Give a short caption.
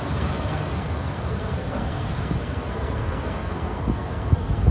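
Freight train of covered hopper cars rumbling away down the track after its last car has passed, a steady low rumble with the higher sound fading as it recedes.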